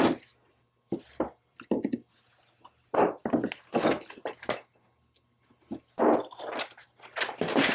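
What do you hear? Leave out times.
Light metallic clicks and jingles of a small brass chain being handled and hooked onto a cast-iron belt lacing machine. The sounds come in scattered bursts.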